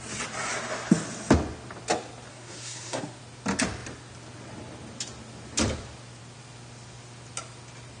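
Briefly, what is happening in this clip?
Clicks, knocks and clacks of a rack-mount dual-monitor unit being stowed: the hinged monitor panels are folded down and the keyboard drawer is pushed in on its steel ball-bearing slide rails.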